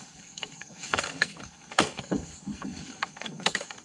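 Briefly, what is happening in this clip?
Water splashing and sloshing with irregular knocks and rattles from the bamboo poles of a fish trap being handled and untied.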